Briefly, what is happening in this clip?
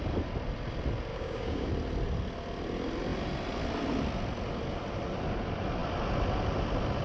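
Road vehicle driving along at speed: a steady mix of engine, tyre and wind rumble, heavy in the low end, with no break or lull.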